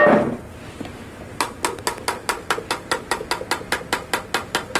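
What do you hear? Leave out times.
Sauce being strained through a fine metal strainer.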